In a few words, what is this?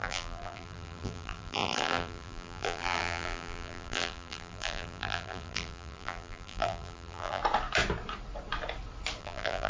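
plastic packaging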